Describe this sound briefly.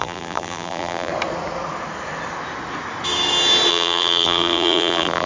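Background road traffic.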